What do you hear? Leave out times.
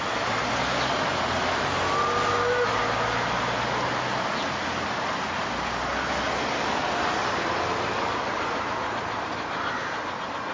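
Isle of Man Railway Beyer Peacock 2-4-0T narrow-gauge steam tank locomotive working a train toward the listener.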